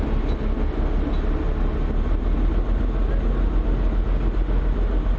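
Darjeeling Himalayan Railway toy train coaches rolling past at close range: a loud, steady running noise of the narrow-gauge train with a strong low rumble.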